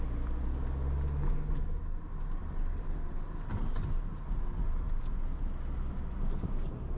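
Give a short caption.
Mini One R50's 1.6-litre four-cylinder petrol engine heard from inside the cabin while pulling away at low speed: the revs rise and fall several times as it is shifted through the gears, over a steady low rumble.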